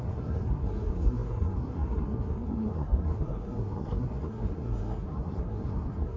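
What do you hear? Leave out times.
Steady road noise heard inside a car cabin at freeway speed: a low rumble of tyres and engine on a wet road.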